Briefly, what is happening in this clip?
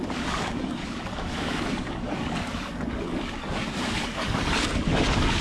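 Wind buffeting the action-camera microphone over water splashing and rushing against the hull of a kayak moving through choppy sea.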